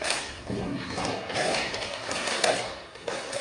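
Paper rustling and crinkling in uneven swells as a long strip of paper is rolled up by hand on a table.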